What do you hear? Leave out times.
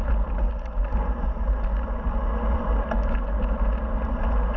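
Mountain bike rolling fast over a loose gravel trail: knobby tyres crunching on stones and the bike rattling over the bumps, with steady wind rumble on the camera microphone.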